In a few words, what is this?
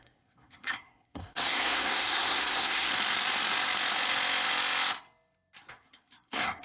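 impact wrench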